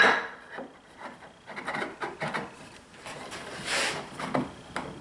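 Wooden boards knocking and scraping as an end-grain splice is pushed together over two Domino tenons: a loud wooden knock at the start, then a run of rubbing strokes with the heaviest scrape about four seconds in. The joint won't close because the mortises were cut too shallow.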